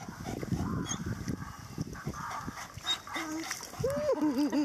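A dog giving a short yip at the start, then whining in a quick run of five or six short rising-and-falling calls near the end, eager for the toy being held out.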